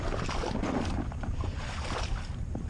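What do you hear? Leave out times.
Wind rumbling on the microphone, with scattered scrapes and crunches of shoes on ice and snow.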